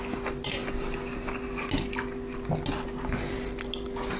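Metal fork clinking and scraping on a ceramic plate while twirling boiled vermicelli, a few sharp clinks, with quiet eating sounds between them. A faint steady hum runs underneath.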